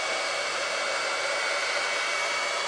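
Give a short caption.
Handheld hot-air dryer running steadily on one setting with a thin high whine over its rushing air, drying freshly brushed chalk paint on a wood cutout.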